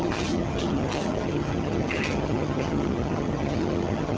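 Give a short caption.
Steady low rumble of a cargo ship's engine running under way in heavy seas.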